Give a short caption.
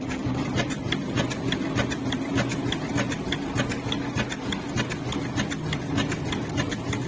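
Topeagle heavy-duty computer-controlled sewing machine stitching thick fabric: a steady motor hum.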